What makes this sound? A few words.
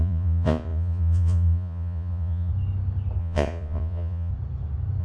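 riding mower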